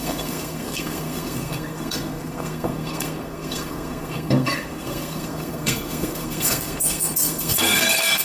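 A metal fork clinking and scraping against a plate: a few light taps, one sharper click about halfway, then a quick run of loud scrapes and clinks near the end.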